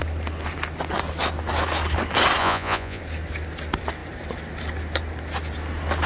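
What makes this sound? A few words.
handling noise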